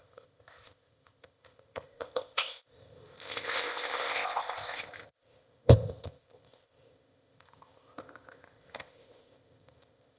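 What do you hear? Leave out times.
A run of short food-preparation sounds: ice-cream bars handled in a steel mixer jar.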